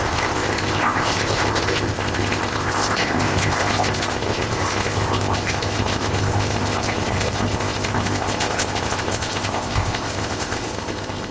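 Chicken and tomato karahi curry sizzling and spitting in oil in a deep pan on high heat, a dense steady crackle, with one sharp tap about two and a half seconds in.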